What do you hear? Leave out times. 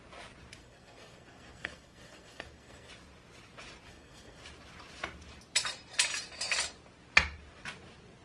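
Metal tools and shock absorber parts clinking and knocking on a workbench as a pit bike rear shock's coil spring and spring retainer are fitted back onto the shock body.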